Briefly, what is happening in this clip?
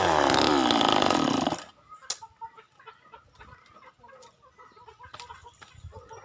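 Stihl 070 two-stroke chainsaw cutting through a mango trunk, its engine pitch repeatedly dropping under load and climbing again as it revs.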